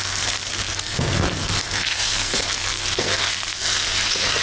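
Cream and pesto pasta sizzling in a hot stainless steel wok, the burner just turned off, while the pasta is stirred and tossed through the sauce. A few light clicks and a soft thud come from the stirring.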